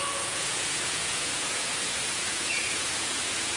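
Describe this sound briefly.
Steady rushing noise like running water, from the aquarium tank's water circulation.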